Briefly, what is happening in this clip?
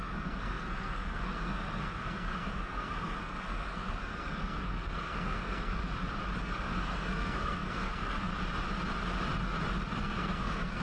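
Steady wind rush buffeting an action camera's microphone at speed.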